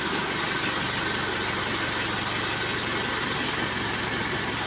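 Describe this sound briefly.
Engine of a truck-mounted crane running steadily while the crane holds a lifted light truck, with a low hum that swells and fades a few times.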